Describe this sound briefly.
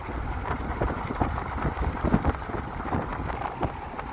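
Vehicle driving, heard from inside through a window.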